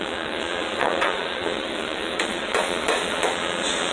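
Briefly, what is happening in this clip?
Hammer striking metal at a weld seam.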